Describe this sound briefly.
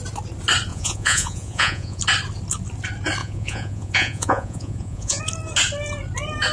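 A cat meowing.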